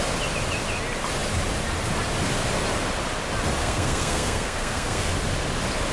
Leamington, ON, Canada - Point Pelee National Park near the tip
Near the tip of the point, and including the sounds of migrating birds, for which this is a key resting spot in their journey north in the Spring.
Zoom H6 w/ MS stereo mic head.